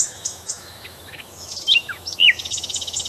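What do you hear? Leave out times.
A small songbird singing: a run of varied high chirps and rapid trills of evenly repeated notes.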